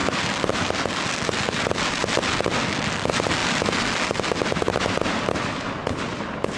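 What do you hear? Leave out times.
Professional fireworks display: a dense, continuous barrage of shells bursting, with many sharp bangs and crackling reports following one another without pause.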